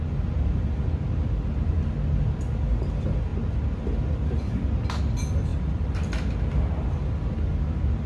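A metal ladle clinking against a cooking pot and bowl, twice a little past halfway, as ramen broth is ladled out, over a steady low rumble.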